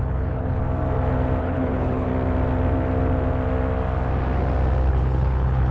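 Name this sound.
paramotor engine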